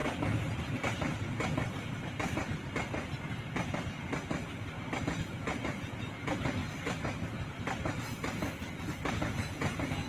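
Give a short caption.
Freight train of open hopper wagons rolling past close by: a steady rumble with a dense clickety-clack of wheels over the rail joints.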